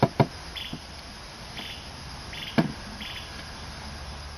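Crickets chirping in short pulsed chirps about once a second. A quick run of three sharp knocks comes right at the start, and one more about three seconds in.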